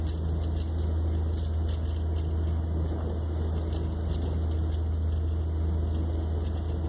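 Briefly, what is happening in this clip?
Party boat's engines running steadily under way, a low drone, over the rush of the churning wake.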